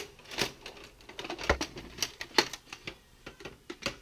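Irregular plastic clicks and clacks as a VHS cassette is pulled out of an open VCR's tape mechanism by hand, with one dull thump a little under two seconds in.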